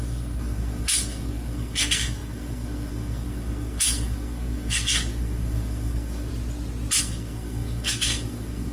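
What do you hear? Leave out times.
Smith & Wesson M&P9 pistol dry-fired with a laser training cartridge.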